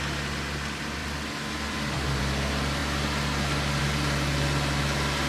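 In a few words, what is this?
tractor engine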